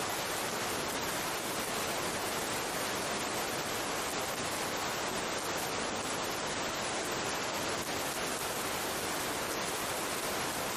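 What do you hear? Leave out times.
Steady rain, an even hiss with no single drops, thunder or other events standing out.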